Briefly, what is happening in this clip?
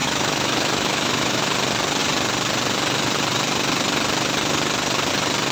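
Outrigger bangka's engine running steadily at speed while towing a banana boat, with the rush of the wake.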